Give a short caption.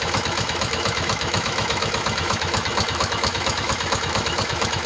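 Outrigger fishing boat's engine running steadily at idle, heard from on board, with no change in speed.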